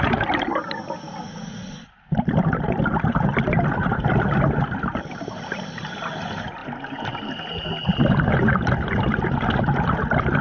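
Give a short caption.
Scuba diver breathing through a regulator underwater.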